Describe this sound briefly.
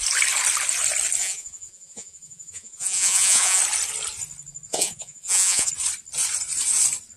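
Longan leaves being swished and rinsed by hand in a steel bowl of water: irregular sloshing and splashing in bursts, with short pauses between them.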